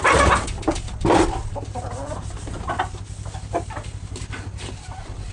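Chickens clucking, with two loud calls in the first second and a half and softer clucks after, over faint clinks of plastic dishes and basins being washed.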